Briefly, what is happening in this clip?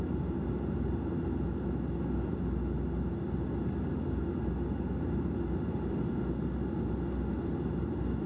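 Cabin noise inside a Dash 8-400 twin-turboprop airliner in flight: a steady, loud propeller and engine drone with a strong low hum.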